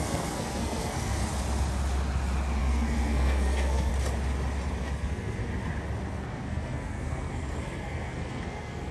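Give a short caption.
Jet engine noise from a twin-engine widebody airliner flying low on final approach with its gear down.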